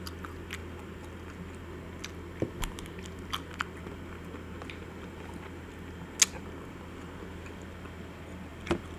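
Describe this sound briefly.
Biting and chewing of chocolate-coated ice cream bars with almond pieces: sharp, irregular crunches of the chocolate shell.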